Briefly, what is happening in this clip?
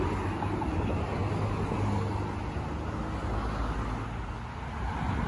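Steady traffic noise from cars passing on a multi-lane avenue.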